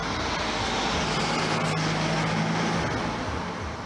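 A motor vehicle passing close by: its noise swells to a peak about halfway through and then fades, with a steady engine hum at the loudest part.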